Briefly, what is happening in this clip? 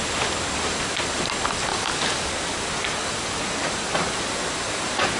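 Irregular sharp clicks and taps, about a dozen, scattered over a faint steady hiss.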